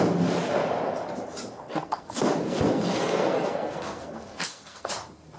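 Rifle fire on an outdoor firing line: about five sharp shots at uneven intervals, each with a short echo.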